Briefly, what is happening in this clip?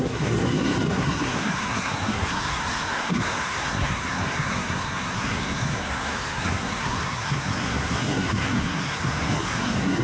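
A PKP EP09 electric locomotive at the head of an express train, heard with irregular swells of low rumble.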